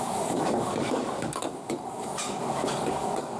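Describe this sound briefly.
Long metal ladle knocking and scraping against a large metal wok in runs of quick clanks, over a steady sizzle of beef and vegetables stir-frying.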